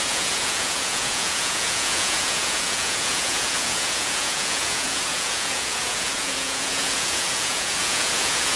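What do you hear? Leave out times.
Steady, loud static-like hiss.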